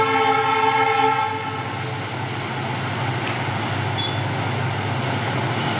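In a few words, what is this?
diesel locomotive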